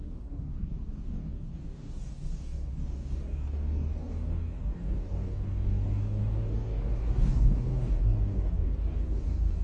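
Low, steady rumble of a car's engine and tyres heard from inside the cabin while driving. It grows louder about halfway through.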